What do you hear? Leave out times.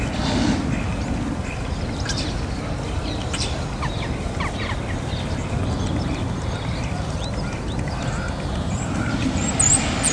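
Outdoor ambience.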